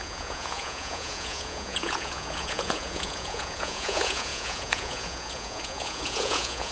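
Soft, irregular water splashing from a hooked rainbow trout thrashing at the surface near the bank, over a low rumble of wind on the microphone.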